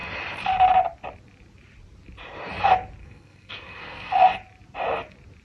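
Sharpie permanent marker drawn across paper in about four separate strokes. Each is a faint scratchy hiss, several ending in a short squeak of the felt tip.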